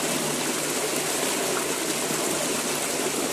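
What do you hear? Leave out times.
Steady rush of running water, as when a puppy is being bathed.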